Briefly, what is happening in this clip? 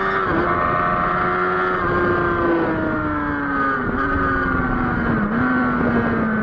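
Onboard sound of a Kawasaki sport bike's engine at full throttle on track: the note holds steady.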